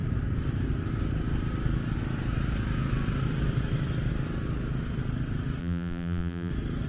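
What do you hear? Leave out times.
Road traffic.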